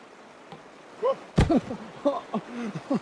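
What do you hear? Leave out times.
Stream water running steadily.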